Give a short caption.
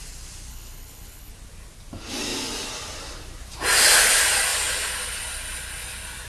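A woman breathing deeply and audibly, paced to a slow crunch exercise.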